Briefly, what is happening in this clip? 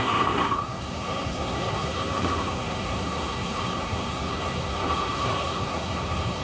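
Grizzly G0752Z metal lathe running at about 870 RPM with a turning tool cutting a metal shaft: a steady high whine over the machine noise.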